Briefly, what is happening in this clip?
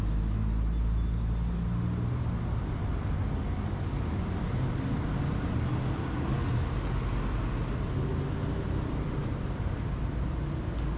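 City street traffic: car and bus engines running past in a steady low rumble with tyre noise.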